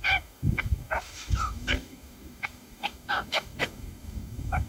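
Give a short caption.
A caged decoy chukar partridge calling.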